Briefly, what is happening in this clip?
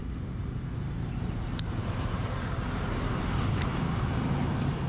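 A motor vehicle's low rumble, growing steadily louder.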